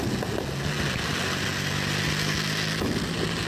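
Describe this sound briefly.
Fireworks finale: a dense, continuous crackle of many shells and comets going off together, with sharp bangs scattered all through it. A steady low hum runs underneath.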